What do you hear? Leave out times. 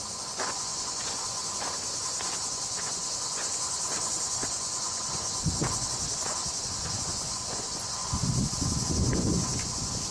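A steady, high-pitched chorus of insects, with a few soft low thumps.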